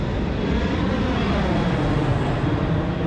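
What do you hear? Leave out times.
Twin-engine jet airliner climbing out on take-off and passing overhead.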